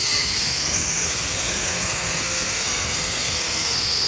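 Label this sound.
angle grinder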